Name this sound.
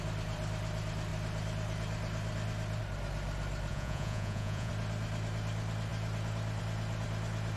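bulldozer engine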